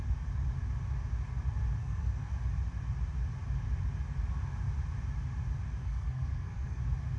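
Steady rush of water pumped up an artificial sheet-wave surf ride, with a constant low rumble underneath.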